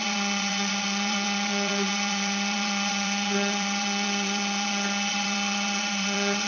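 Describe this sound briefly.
Carvera Air desktop CNC spindle running steadily with a faint, even whine while a fine engraving bit machines a relief into aluminium, with a few faint brief blips.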